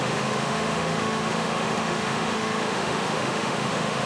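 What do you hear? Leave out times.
Briggs & Stratton 26 HP twin-cylinder lawn tractor engine running steadily at full throttle.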